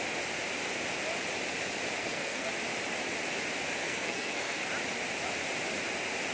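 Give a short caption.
Waterfall pouring into a rocky plunge pool and rushing off as a fast stream: a steady, unbroken roar of water.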